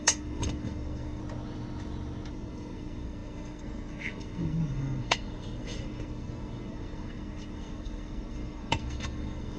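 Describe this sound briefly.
Scattered sharp plastic clicks and knocks, about ten of them, the sharpest late on, as the plastic case of a laptop power adapter is handled and pressed shut with a small knife blade worked at it, over a steady low hum.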